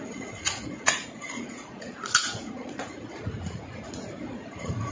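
Cooked crab shell cracking between the teeth in three sharp crunches in the first two and a half seconds, followed by softer chewing.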